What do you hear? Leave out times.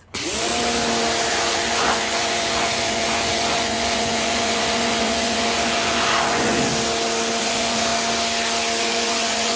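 Pressure washer running with a steady motor hum and the hiss of its jet hitting concrete.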